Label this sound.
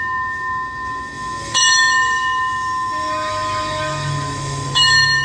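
bell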